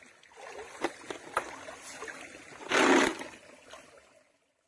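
Shallow muddy water sloshing and splashing as hands work in it, with a few sharp clicks and one louder splash about three seconds in. The sound cuts off abruptly a little over four seconds in.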